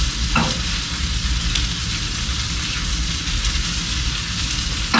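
Hot oil sizzling steadily in a frying pan as a sesame-crusted African pompano fillet sears. There is a faint click about half a second in and a sharp clack near the end.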